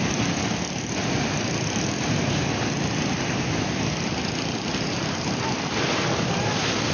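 Heavy ocean surf breaking and washing up the beach: a loud, steady roar with a deep rumble underneath, as of wind buffeting the microphone.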